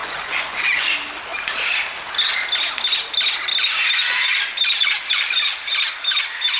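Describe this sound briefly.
A crowd of parrots calling at once: shrill screeches and squawks overlapping without a break.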